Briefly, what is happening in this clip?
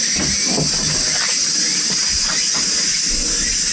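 Insects droning steadily in a high, unbroken chorus.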